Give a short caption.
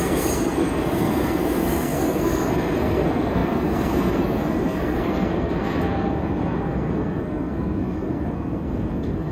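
New York City subway train moving through the station: the electric motors whine up in pitch and later back down, with steel wheels squealing on the rails and a steady rumble.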